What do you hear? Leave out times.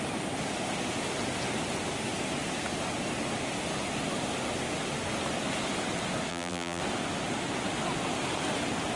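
Loud, steady rush of whitewater rapids: river water churning over rocks.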